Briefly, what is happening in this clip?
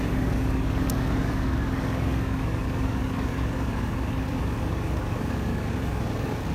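A motor vehicle's engine running steadily: a deep, even sound that holds level, with no revving or passing.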